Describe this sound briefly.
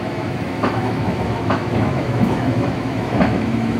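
DC traction motors of a 205-series electric train (motor car MoHa 205-52) whining as the train accelerates, the pitch rising steadily, over the running rumble of wheels on rail, heard inside the passenger car.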